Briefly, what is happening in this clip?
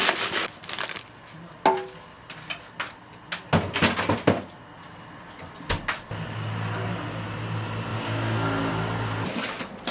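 Hard plastic food containers clacking and knocking as they are shifted in a chest freezer, with plastic bags crinkling; later, clothes rustling and being packed into an open suitcase, with scattered knocks.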